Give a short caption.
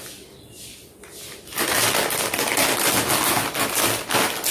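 Plastic packet rustling and crinkling as jewellery is handled and put back into it.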